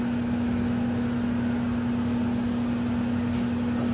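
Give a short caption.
Handheld heat gun running steadily: an even motor hum with a rush of blown air.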